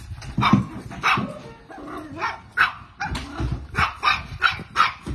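Dogs barking: a string of short, sharp barks, about a dozen, some close together or overlapping.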